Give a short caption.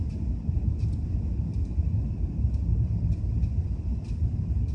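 Steady low rumble of engine and airflow noise inside the cabin of an Airbus A380-800 climbing out after takeoff, with faint light ticks now and then.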